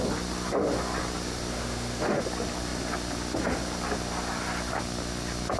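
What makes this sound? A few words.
hammer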